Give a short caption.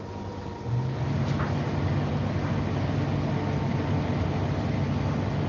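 Indesit IDC8T3 condenser tumble dryer running mid-cycle with a steady low hum.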